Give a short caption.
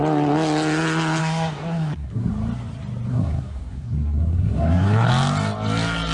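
Rally car engine revving hard and changing pitch as the car is driven fast on a loose surface.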